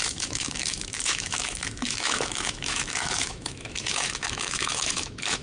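Foil wrapper of a football card pack crinkling in a dense run of quick crackles as it is torn open and handled.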